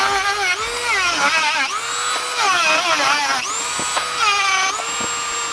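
Dremel rotary tool grinding out a welded bore in an aluminum engine case, opening it up so the shaft will fit. Its high whine dips and recovers in pitch again and again as the bit bites under load, then winds down and stops near the end.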